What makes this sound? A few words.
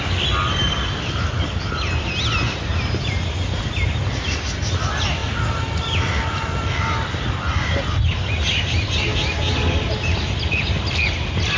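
birds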